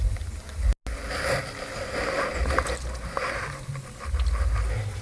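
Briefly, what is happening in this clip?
Wind buffeting the microphone in uneven low gusts.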